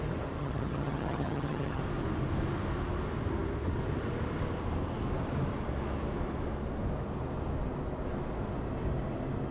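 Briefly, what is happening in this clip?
Rear-loader garbage truck driving, its engine and road noise making a steady low rumble.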